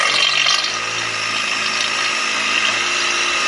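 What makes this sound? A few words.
drill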